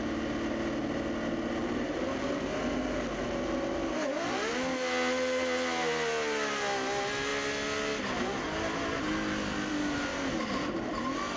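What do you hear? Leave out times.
The 1972 Tecno PA 123/3 Formula One car's 3-litre 180-degree V12 engine, heard on board.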